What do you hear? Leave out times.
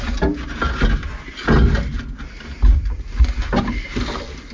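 Irregular clunks, clicks and rustling as a Motorola TM525A car radio's perforated metal case and its loose wiring are handled and pulled out from under a dashboard, over a low rumble.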